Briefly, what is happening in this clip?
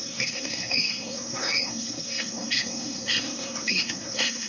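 Outdoor field ambience: a steady high-pitched insect drone.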